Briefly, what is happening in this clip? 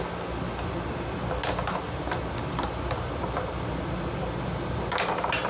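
Irregular light clicks and taps of a USB charging hub's power cable and plug being unwound and laid on a glass desktop, coming in scattered clusters.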